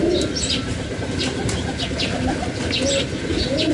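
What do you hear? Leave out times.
Pigeons cooing over and over, a string of short arching low calls, with short high-pitched ticks scattered through.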